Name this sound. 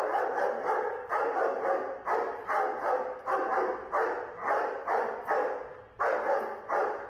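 dog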